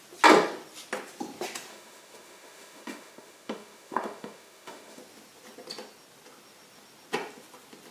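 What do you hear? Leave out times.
Intermittent scrapes, clicks and knocks of hand work on a plastic generator casing around a freshly drilled fuel-fitting hole.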